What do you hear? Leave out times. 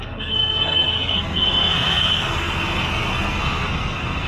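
Truck engine and road noise running steadily, heard from inside the cab while driving.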